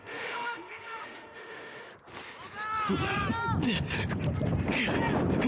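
Rugby players shouting calls across an open pitch, faint and distant at first, then louder and closer from about two and a half seconds in, with thumps and knocks on a body-worn camera.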